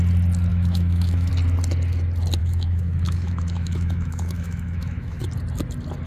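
German shepherd puppy chewing and crunching on food, a run of small irregular clicks and crunches from its teeth. A steady low hum runs underneath and is the loudest part.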